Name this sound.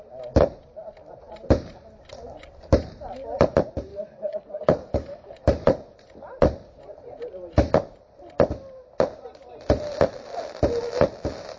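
fireworks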